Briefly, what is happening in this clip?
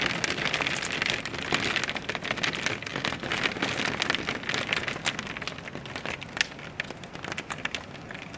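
Hail and heavy rain hitting a window pane.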